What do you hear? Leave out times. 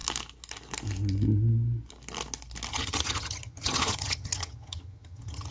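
Small clear plastic bags holding plastic miniatures crinkling and rustling in irregular crackles as hands handle and open them.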